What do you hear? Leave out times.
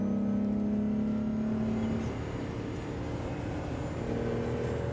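Volkswagen Golf Mk3 VR6 Syncro's 2.9-litre VR6 engine heard from inside the cabin, pulling under acceleration.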